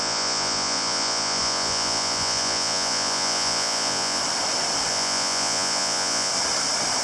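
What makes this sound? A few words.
waterfall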